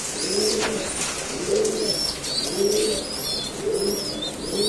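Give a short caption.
Many pigeons cooing together, their low calls overlapping in a steady rolling chorus.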